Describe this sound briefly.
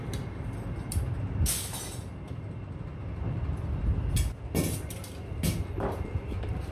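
Bench drill press running with a steady low hum as it drills through iron pliers arms, with repeated sharp clanks and clinks of iron strips being knocked and handled on the metal table.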